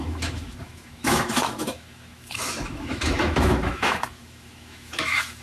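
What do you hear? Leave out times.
A serving spoon scooping green bean casserole out of a glass baking dish into a bowl, with a few sharp clinks and scrapes of the spoon against the dish.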